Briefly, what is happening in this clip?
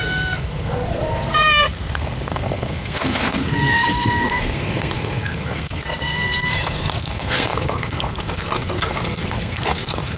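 Domestic cat meowing several times, with drawn-out wavering calls.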